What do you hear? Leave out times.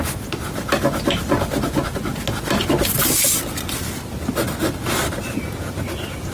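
Pen scratching on paper in short, irregular sketching strokes, faint.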